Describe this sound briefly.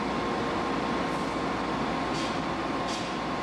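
Offshore drill-floor machinery running steadily and loudly, a constant hum with a steady whine on top, with a few faint ticks now and then.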